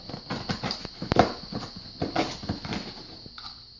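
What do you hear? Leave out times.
A box and its packing being handled and opened by hand.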